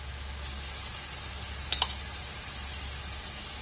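Ground beef and vegetables frying in a cast-iron skillet, a steady soft sizzle over a low steady hum, with two quick clicks about halfway through.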